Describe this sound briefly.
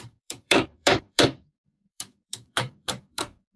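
Small magnetic balls clicking as blocks and rows of them are snapped onto a magnetic-ball structure, in quick runs of sharp clicks with short silent gaps between runs.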